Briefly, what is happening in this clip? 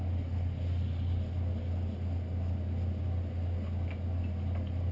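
Steady low hum, with a few sharp metal clinks from handling the rear brake caliper.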